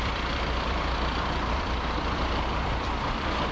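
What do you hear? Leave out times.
Fire engine running with a steady low rumble.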